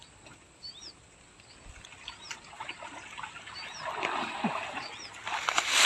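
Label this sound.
water splashing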